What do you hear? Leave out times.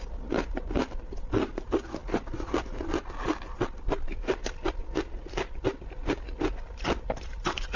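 Close-miked crunching of shaved ice dusted with matcha powder: a spoon scraping and stirring through the ice in a plastic bowl and ice being chewed, a dense, unbroken run of crackles and crunches.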